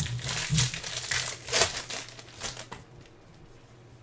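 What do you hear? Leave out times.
Plastic shrink wrap being torn and crumpled off a baseball card box, and foil card packs crinkling as they are handled.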